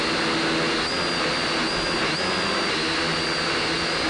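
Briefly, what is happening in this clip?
A small engine or motor running steadily and loudly close to the microphone, its pitch wavering slightly.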